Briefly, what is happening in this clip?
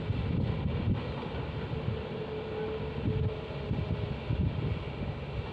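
Diesel engines of Tata Hitachi excavators working a coal face, with a Volvo 460 mining tipper running beside them: a steady mechanical drone with a faint held tone. Wind buffets the microphone in low gusts a few times.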